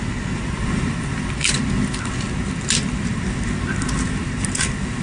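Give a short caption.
A Siberian husky chewing a lamb ear with fur: irregular sharp crunches and clicks of teeth on the chew, spaced out at uneven intervals.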